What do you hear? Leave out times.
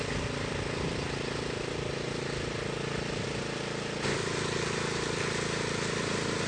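PANTER FD-344-HG walk-behind tall-grass cutter with its 344 cc Briggs & Stratton petrol engine, running steadily under load as its mulching blade cuts tall grass.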